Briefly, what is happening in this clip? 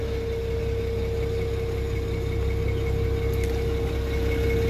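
BMW 325i's 3-litre straight-six petrol engine idling steadily, heard at the exhaust, with a steady whine over the low exhaust note.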